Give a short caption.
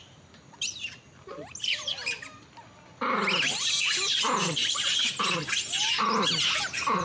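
A troop of long-tailed macaques screaming.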